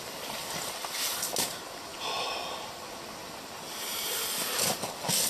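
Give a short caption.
A few sharp slaps and knocks.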